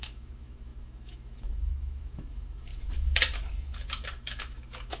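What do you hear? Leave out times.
Hands handling and opening a clear hard-plastic card case.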